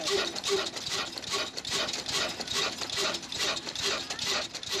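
Old black single-cylinder diesel engine with heavy flywheels running steadily under load driving a chakki flour mill, its exhaust beating evenly at about three beats a second.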